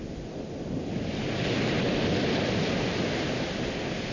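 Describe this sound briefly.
Ocean surf ambience: waves washing in and out in long surges, with a few brief lulls between swells.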